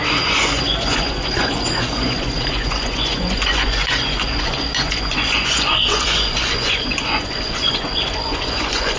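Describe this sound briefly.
Two people eating from bowls with chopsticks: chewing and slurping, with frequent short clicks of chopsticks against the bowls.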